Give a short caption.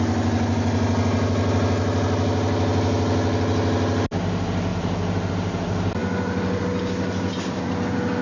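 Wind and water noise at the quayside.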